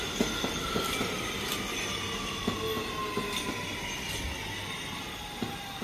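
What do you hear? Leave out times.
R211T subway train passing at speed on express track.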